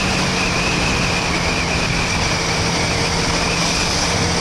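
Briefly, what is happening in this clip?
Honda CB Twister 250F's single-cylinder engine running at a steady cruise, with wind and road noise.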